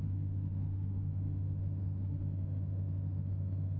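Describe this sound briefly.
Caterpillar 330 excavator's diesel engine running with a steady low drone while the machine digs, heard from inside the operator's cab.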